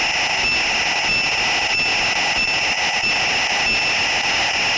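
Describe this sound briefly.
Model train's electric motor and gearing whining steadily close to the onboard camera's microphone.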